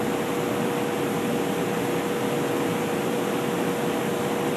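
Steady running noise of a magnetic particle inspection bench turning an axle during inspection: an even hiss with a constant mid-pitched hum.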